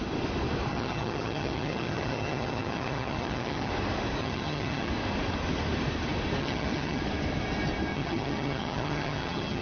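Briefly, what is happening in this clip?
Coal hopper cars of a freight train rolling past at speed: a steady rumble and clatter of steel wheels on the rails, with rapid fine clicking and no let-up.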